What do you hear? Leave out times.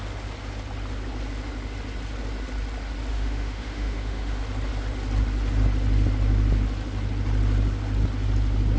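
Small water taxi under way, its engine running with a steady low rumble that swells louder several times.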